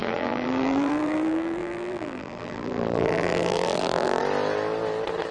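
Cars accelerating hard, engine notes climbing in pitch. A first run-up lasts about two seconds and falls away. A black Mercedes C63 AMG's V8 then pulls away at full throttle, its note rising steadily before it cuts off near the end.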